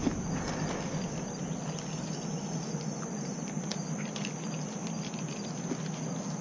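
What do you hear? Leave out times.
Outdoor ambience: a steady high-pitched drone, with scattered light clicks and knocks.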